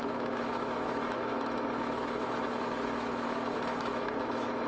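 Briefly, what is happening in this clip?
Drill press running steadily under load, its twist drill cutting a quarter-inch-deep blind hole for a 10-24 tap into a cast iron steam-engine cylinder casting.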